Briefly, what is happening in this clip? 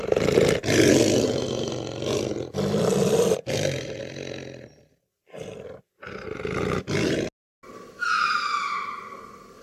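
Snow leopards giving a string of loud, rough calls.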